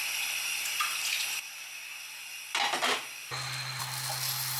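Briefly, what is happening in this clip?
Water running and pouring in a kitchen sink and pot while rice is being cooked.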